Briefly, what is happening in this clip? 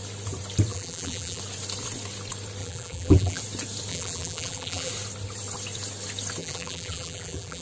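Kitchen tap running into a plastic bowl in a stainless steel sink as lemons are washed by hand, with a few sharp knocks along the way.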